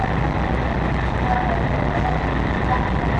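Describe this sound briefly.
A large car ferry's machinery running steadily: a constant low drone with a faint high whine over it.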